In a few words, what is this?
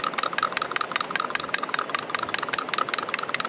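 utensil in glass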